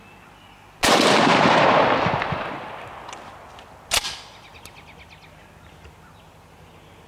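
Turkey shotgun firing: a blast about a second in that trails off in a long rumbling echo over about two seconds, then a second, sharper bang about three seconds later with a shorter tail.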